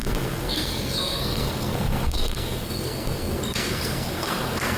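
Short high squeaks of basketball shoes on a hardwood court, several of them, with a few sharp knocks in between over a steady low hum.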